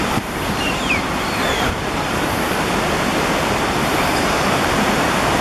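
Mountain stream rushing over rocks: a steady hiss of running water.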